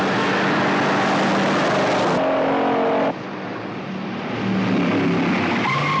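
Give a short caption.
Car engines revving hard and tires squealing as cars race and swerve through city traffic.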